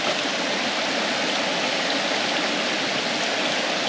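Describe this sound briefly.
Waterfall and stream water rushing steadily.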